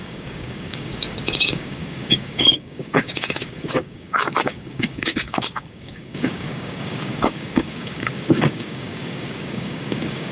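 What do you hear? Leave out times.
Irregular clicks and taps of small lidded plastic food containers being handled, opened and set down, with a small spoon scooping and scraping powder inside them.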